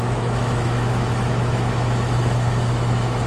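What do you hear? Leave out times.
Paint booth exhaust fan running with a steady, even whir and a low hum.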